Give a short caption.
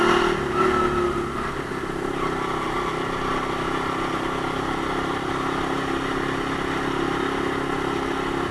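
Romet Ogar Caffe 125's single-cylinder 125 cc engine running under way, its pitch rising and falling as the bike speeds up and eases off.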